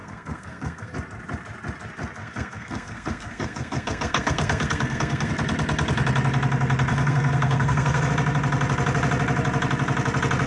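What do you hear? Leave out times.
Small fishing boat's engine idling with a slow, even knock.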